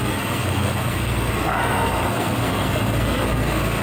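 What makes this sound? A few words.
cooking pot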